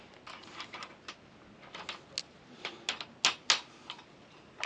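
Irregular light metallic clicks and ticks as a Sta-Lok former cone is pushed over the core strands of a stainless wire rope, catching on a burr on the strand ends. A couple of sharper clicks come a little past the middle.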